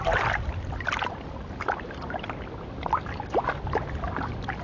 Miranda do Douro, Portugal Mapa Sonoro do Rio Douro. Douro River Sound Map